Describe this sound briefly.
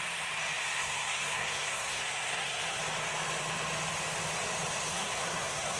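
Airbus A320's CFM56 turbofan engines running at taxi power as the airliner rolls slowly along the ground. It is a steady jet whine over a low rumble.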